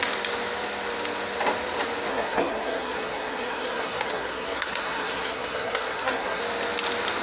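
Tracked logging machine working at a distance: steady engine noise with a wavering whine, and scattered sharp cracks and clicks.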